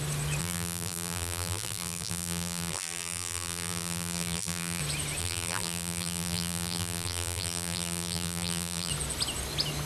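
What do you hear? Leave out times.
Outdoor ambience with a steady low hum.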